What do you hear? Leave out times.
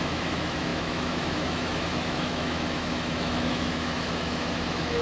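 Excavator-mounted vibro hammer vibrating a steel sheet pile down into the ground, a steady mechanical drone together with the Kobelco excavator's diesel engine and hydraulics under load.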